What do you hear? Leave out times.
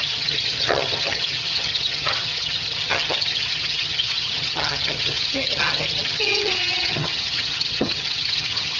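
Breaded chicken strips frying in hot oil in a skillet: a steady sizzle throughout.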